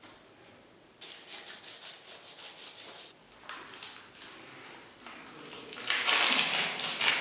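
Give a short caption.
Scratchy rubbing and rustling.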